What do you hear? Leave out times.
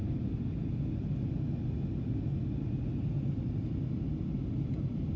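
Steady low roar of a Boeing 767-300ER's engines and rushing air, heard inside the passenger cabin as the airliner climbs after takeoff.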